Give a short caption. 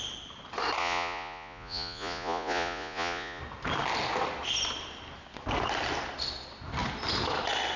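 Squash rally on a wooden court.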